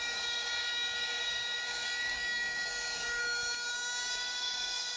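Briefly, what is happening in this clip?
Bergmann Tornado 12V handheld car vacuum cleaner running steadily, a constant motor whine over the hiss of rushing air, with occasional small ticks as it picks up dirt.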